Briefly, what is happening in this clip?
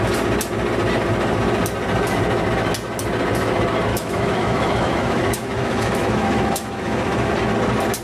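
General Electric diesel-electric locomotive passing slowly at close range, its diesel engine running with a steady drone.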